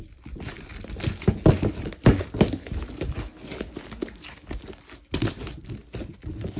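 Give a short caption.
Fluffy slime being squeezed and kneaded by hand.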